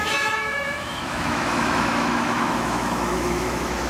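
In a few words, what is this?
fire engine siren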